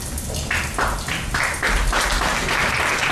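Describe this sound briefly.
Rain sound in a stage dance's soundtrack.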